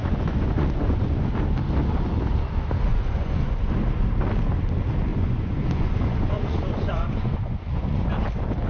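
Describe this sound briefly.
Heavy wind buffeting on the microphone of a handlebar-mounted camera on a road bike ridden at race speed: a dense, fluttering rumble that does not let up.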